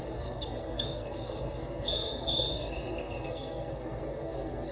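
Birds chirping: a run of short high calls and trills in the first half and a few more near the end, over a steady low hum.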